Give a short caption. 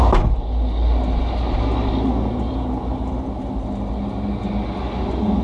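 Highway traffic rushing past.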